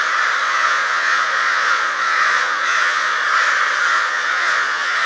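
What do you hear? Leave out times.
A large flock of crows, about a hundred, cawing all at once in a dense, unbroken chorus of overlapping calls. They are going nuts over something they must have found.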